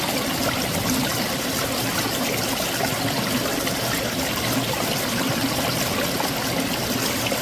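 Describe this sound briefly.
Mountain valley stream flowing steadily over rocks, a continuous rush of running water that sounds like beads rolling.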